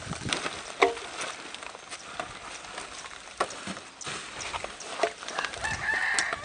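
A rooster crowing once near the end, one call about a second long. Underneath, scattered light clicks and rustles of plastic rubbish and sacks being handled.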